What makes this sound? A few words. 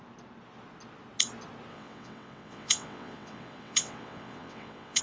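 phone tap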